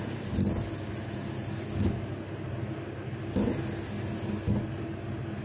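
A fidget spinner being flicked by hand and spun, held down at its centre bearing: four sharp clicks about a second or so apart over a low steady hum.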